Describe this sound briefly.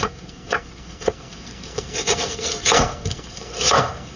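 Kitchen knife cutting white radish on a wooden cutting board.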